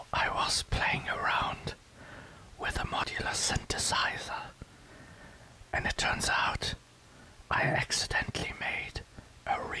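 Whispered speech in short phrases with brief pauses between them, in ASMR style, with a few small clicks.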